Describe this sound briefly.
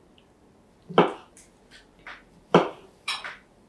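Kitchen knife chopping food on a cutting board.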